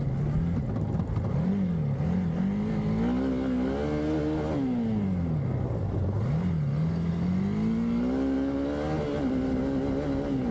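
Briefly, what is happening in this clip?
Hero Xpulse 200's single-cylinder 200 cc four-stroke engine under hard riding off-road: the pitch climbs under throttle and drops back again and again as the rider accelerates, shifts and backs off.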